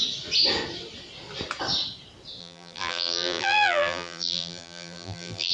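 Indian ringneck parrot calling: a string of short harsh squawks, with one longer wavering call that falls in pitch a bit past the middle.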